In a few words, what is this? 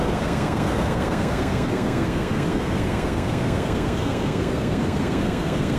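ocean waves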